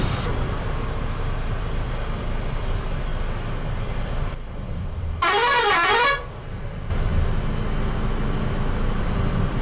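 Steady low rumble of the sleeper bus's engine and tyres heard from inside the cabin, cut by one loud vehicle horn blast of about a second, about halfway through, its pitch wavering up and down.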